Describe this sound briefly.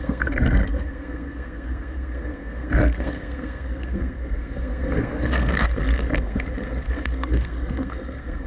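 Paper Tiger catamaran sailing fast through chop.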